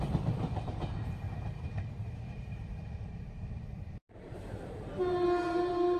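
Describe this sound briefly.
Container freight train passing close by: a steady rumble with the wagons' wheels clattering over the rails, fading as the last wagons pull away.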